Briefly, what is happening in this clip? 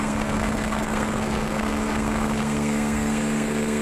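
40 hp Yamaha outboard motor running at a steady towing speed, a constant even engine tone, with the rush of water churning in the wake.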